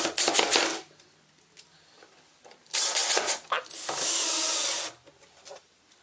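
Cordless drill driving screws through a metal drawer track into a melamine drawer side, in two runs: a short one at the start and a longer one in the middle that ends in a high motor whine.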